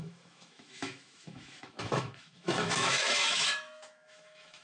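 Aluminium steamer-pot lid being handled on the pot: a few short metal knocks about a second apart, then a louder clatter and scrape against the rim about three seconds in, followed by a faint ringing.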